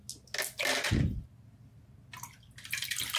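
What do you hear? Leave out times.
Water poured in several separate pours from a small plastic cup into small clear acrylic tanks, splashing and trickling.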